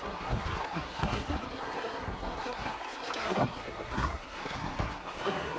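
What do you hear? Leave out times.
Kayak paddling on a river: irregular paddle splashes and water sloshing, with wind rumbling on the microphone.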